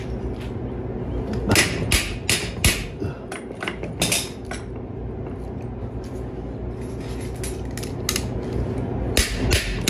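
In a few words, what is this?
ratchet wrench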